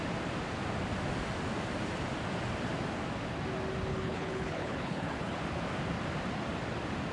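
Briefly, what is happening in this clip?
Heavy ocean surf breaking, a steady deep rush of waves with no pauses, mixed with wind.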